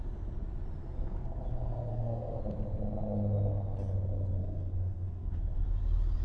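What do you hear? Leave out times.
Volvo FH16 520's 16-litre straight-six diesel pulling the truck along, heard from inside the cab as a steady deep rumble whose engine note shifts a little.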